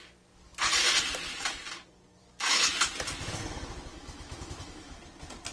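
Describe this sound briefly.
Suzuki Skydrive 125 scooter's single-cylinder four-stroke engine being cranked in four short bursts.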